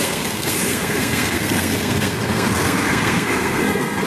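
Container flat wagons of a long freight train rolling past, their wheels on the rails making a steady low rumble that eases slightly near the end as the train moves away.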